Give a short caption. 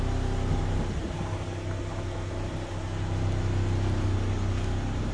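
Kubota lowboy generator running steadily, a low engine hum. A few sharp clicks cut through it.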